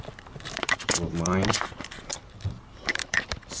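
A few light clicks and knocks from handling, scattered between two short spoken words.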